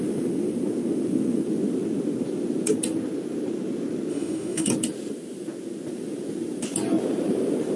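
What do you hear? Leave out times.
Scattered clicks at a computer, a few at a time with long gaps between them, over a steady hum of background noise.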